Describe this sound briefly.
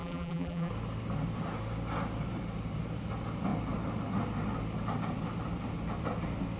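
Heavy diesel engine idling steadily, an even low hum.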